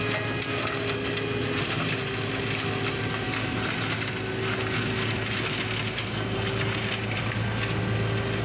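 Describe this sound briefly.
ROLMEX flail mulching head on a JCB tracked excavator, spinning and shredding grass and brush over the steady hum of the excavator's engine and hydraulics, with a crackle of cut material.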